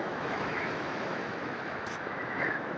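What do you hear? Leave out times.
Steady rush of wind over the onboard camera of an FPV model aircraft in flight, heard as even noise without a clear motor tone.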